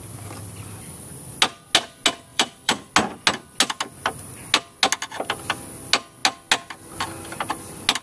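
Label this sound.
metal hardware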